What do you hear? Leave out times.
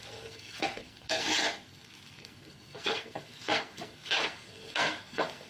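Rice with shrimp paste stir-frying in a steel wok.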